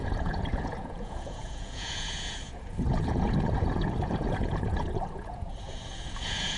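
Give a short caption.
Scuba diver breathing underwater through a regulator.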